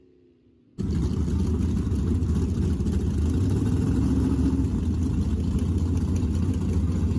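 Drag-racing pickup truck engines running loud and steady at the starting line, a heavy low rumble that cuts in suddenly about half a second in, after a faint engine fading away.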